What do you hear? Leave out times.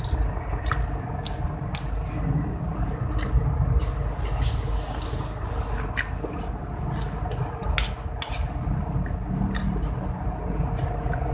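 A spoon and fork clicking and scraping in cardboard food boxes while mixing sauced spaghetti and scooping rice.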